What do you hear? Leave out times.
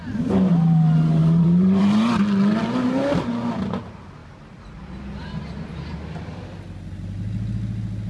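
Supercar engines idling and revving. There are sharp throttle blips.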